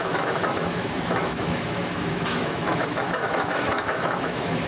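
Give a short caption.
Chopped onions sizzling in hot oil in a kadai over a gas flame.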